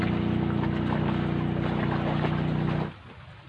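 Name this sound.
motorboat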